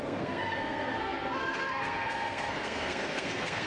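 Indoor ice rink ambience: a steady noisy hum of the arena, with a quick run of light clicks and scrapes from skates and sticks on the ice in the second half.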